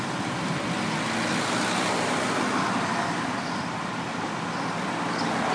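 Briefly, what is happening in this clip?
A vehicle engine running steadily, its pitch rising and falling a few times early on as it is revved.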